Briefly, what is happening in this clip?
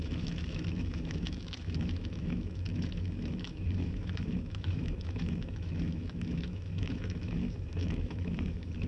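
Bicycle tyres rolling up a coarse chip-surfaced lane, heard through a handlebar-mounted camera: a steady low rumble of road noise with many small rattling clicks.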